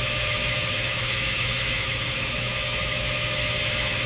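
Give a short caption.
CNC milling spindle running steadily with a small diamond-coated end mill cutting hardened carbide, under a steady hiss of air-oil mist blast and a faint spindle whine.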